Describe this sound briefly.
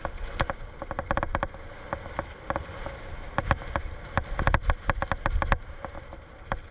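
Mountain bike descending a rough dirt singletrack: tyres rolling over roots and rocks with constant rattling and knocking from the bike's frame and chain.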